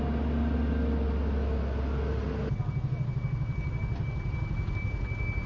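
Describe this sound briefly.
Mobile crane engine running with a steady drone.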